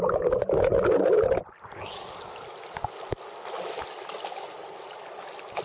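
Muffled underwater water noise of a shallow creek, heard through a submerged camera microphone, loud for about two seconds. Then the microphone comes out of the water, and the creek is heard trickling and gurgling over gravel, quieter and steady.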